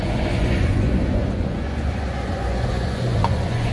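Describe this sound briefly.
Steady low rumble of a motor vehicle, with a couple of faint clicks.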